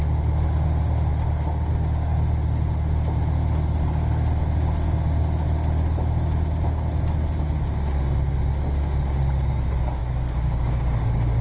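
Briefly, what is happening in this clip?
Rotax engine of an Aerodreams Land Africa ultralight running steadily while the aircraft taxis, heard from inside the cockpit.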